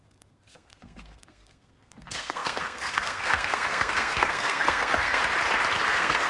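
A live audience bursts into applause about two and a half seconds in, swelling to full clapping at the end of a poem. Before it there is a faint pause with scattered clicks of worn-vinyl surface noise.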